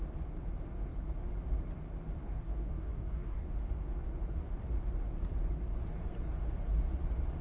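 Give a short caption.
Car cruising at steady highway speed: a continuous low rumble of engine and tyre noise.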